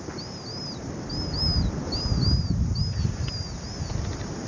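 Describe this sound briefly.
Small birds chirping over and over in short, high-pitched chirps, over a steady high hiss.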